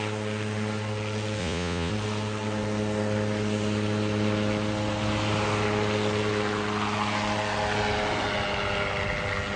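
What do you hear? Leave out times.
Engine and propeller of a flying inflatable boat (an inflatable boat slung under a hang-glider wing) revving up and down briefly.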